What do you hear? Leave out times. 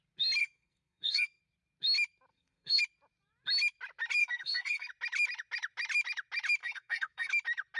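Female grey francolins (teetar) calling.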